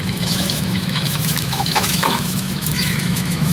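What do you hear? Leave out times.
Dry, extra-crunchy dusty blocks crumbled by hand: a constant crackling crunch, with grains and dust pattering into a steel bowl and a few sharper cracks as larger pieces snap off. A steady low hum runs underneath.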